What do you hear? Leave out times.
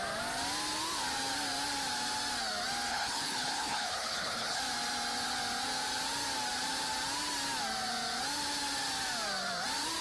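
Small GEPRC FPV drone's brushless motors and propellers whining loudly, heard close from the onboard camera.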